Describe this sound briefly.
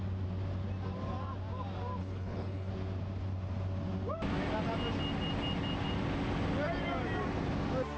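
Steady low drone of a Cessna's single piston engine and propeller, heard from inside the cabin.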